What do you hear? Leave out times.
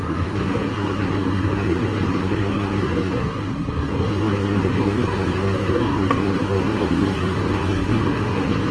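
SANY crawler excavator's diesel engine running under load as the machine works its boom and tracks, the engine note stepping up and down several times.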